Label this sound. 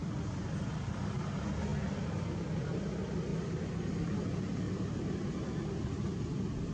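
traffic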